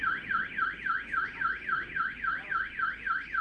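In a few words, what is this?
car alarm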